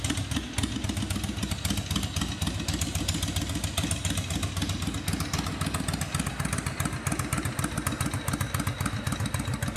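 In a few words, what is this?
motorcycle engine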